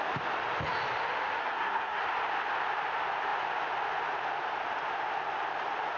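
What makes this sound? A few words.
crowd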